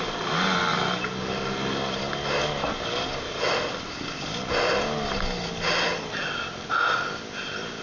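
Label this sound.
panting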